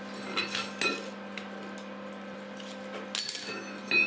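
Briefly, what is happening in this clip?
Iron clinking on a steel anvil as a wrought iron round bar and calipers are handled on it: a few sharp metallic knocks.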